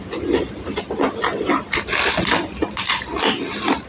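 A person chewing a mouthful of beef curry and rice close to the microphone, with faint, irregular wet mouth clicks and smacks throughout.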